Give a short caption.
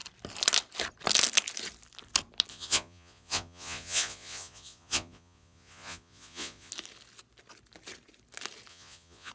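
Slime being squished, pressed and stretched by hand, giving dense bursts of crackling, popping clicks with a couple of quieter pauses in between.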